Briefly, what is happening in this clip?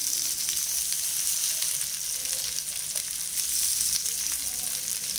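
Semolina-coated fish steaks shallow-frying in hot oil in a nonstick pan, a steady sizzle as the first side browns. A wooden spatula now and then scrapes and nudges the pieces, giving a few light taps.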